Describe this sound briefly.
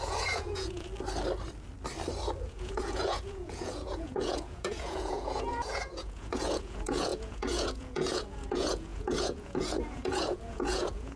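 A metal spatula scraping and tapping around the inside of a metal kadai, stirring coarse gram flour roasting in ghee.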